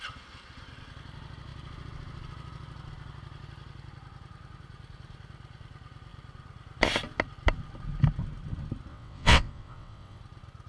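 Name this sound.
motorcycle engine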